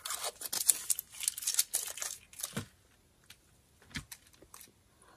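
Plastic wrapper of a Cow Tales candy crinkling and tearing as it is peeled open, a dense crackle for about three seconds, followed by two low thumps.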